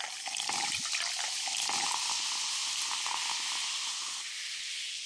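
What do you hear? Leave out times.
Carbonated drink fizzing.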